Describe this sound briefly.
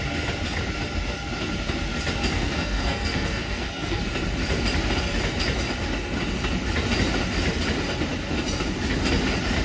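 Hanshin Railway electric commuter trains rolling through a junction of track switches, their wheels clattering over the rail joints and points. The noise stays loud.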